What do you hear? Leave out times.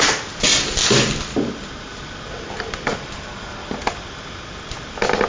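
Handling noises on top of a Supertatramat washing machine.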